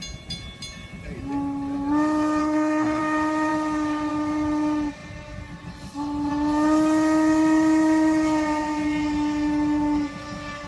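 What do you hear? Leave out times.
A steam locomotive's whistle blowing two long blasts.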